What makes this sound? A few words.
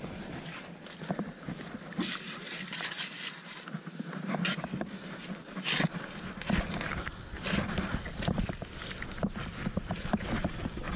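shovel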